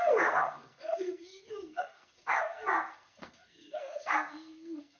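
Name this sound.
human scream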